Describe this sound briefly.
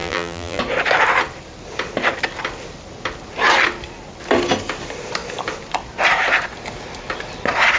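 A plastic scraper pushes thick batter through the holes of a perforated plastic spaetzle maker.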